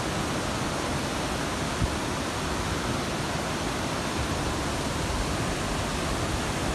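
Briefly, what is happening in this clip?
Steady rushing roar of a tall waterfall plunging onto rocks, mixed with a shallow stream running over stones.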